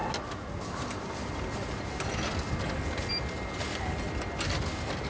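Coins being handled and fed into the coin slot of a drink vending machine: a few light clicks and clinks, with two short high beeps, over steady street traffic noise.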